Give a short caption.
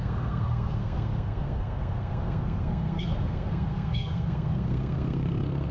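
Steady low engine rumble and road noise from a vehicle driving along a street.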